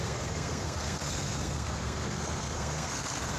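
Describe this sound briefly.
Small waves of seawater washing over a flooded waterfront road, with steady wind noise on the microphone.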